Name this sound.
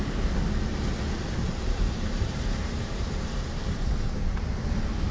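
car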